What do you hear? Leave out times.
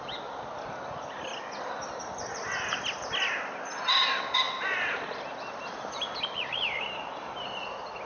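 Winter dawn chorus before sunrise: several birds calling and singing in short, overlapping phrases over a steady low rushing background.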